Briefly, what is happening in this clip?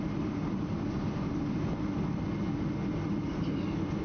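Steady cabin drone of a Boeing 777-300 airliner taxiing, its jet engines at low taxi power, with a faint steady high whine over the low hum.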